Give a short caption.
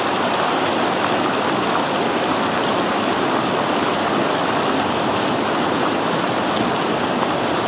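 The fast-flowing Vydra mountain river rushing over its rocky bed: a loud, steady, unbroken water noise.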